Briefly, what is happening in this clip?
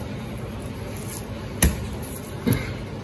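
Cleaver chopping raw beef into cubes on a plastic cutting board: five separate, unevenly spaced chops.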